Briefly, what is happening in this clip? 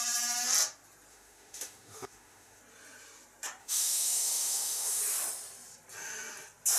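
Long rocket balloon squealing as air rushes out through its neck.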